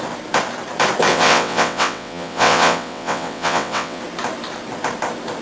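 Dry-erase marker writing on a whiteboard: a run of short, scratchy strokes, several a second, coming in uneven clusters as the letters are drawn.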